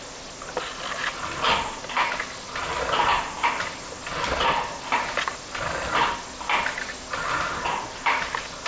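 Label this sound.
sewer camera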